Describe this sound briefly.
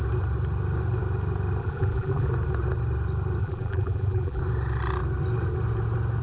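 Moto Guzzi V85 TT's air-cooled transverse V-twin engine running steadily at a low, even cruising pace, a deep rumble without big revs, heard from the bike itself.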